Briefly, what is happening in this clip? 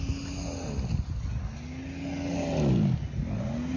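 Corded electric snow thrower running while it clears deep snow.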